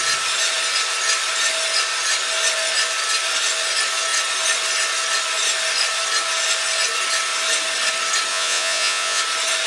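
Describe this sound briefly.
Cormorant CR600 gas drum coffee roaster running mid-roast: beans tumbling in the rotating drum make a steady rushing hiss over the hum of the drum motor and fan, which carries a steady mid-pitched tone. The roast is just short of first crack.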